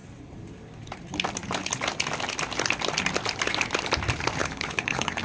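Audience applauding, a dense patter of hand claps that starts about a second in and eases off near the end.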